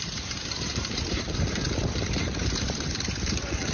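Wind buffeting the phone's microphone: a steady, uneven low rumble.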